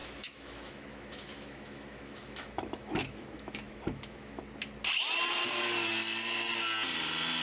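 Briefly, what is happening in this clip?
A handheld grinder with an abrasive cut-off wheel cutting through the steel shell of the stock driveshaft center support bearing carrier, a steady loud grinding with a whining tone.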